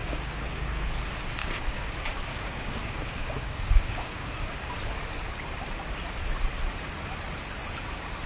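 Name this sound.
insects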